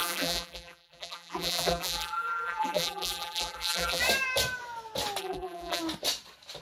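White cat yowling: one long, drawn-out caterwaul starting about one and a half seconds in, rising in pitch and then sliding down over about four seconds, a warning at the dog facing it. Short scuffing knocks sound around it.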